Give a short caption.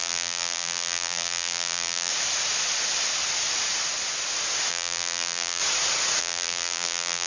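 A 40 m waterfall rushing steadily, heard as a loud, even hiss of falling water.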